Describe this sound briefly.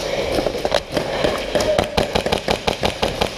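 Airsoft rifles firing.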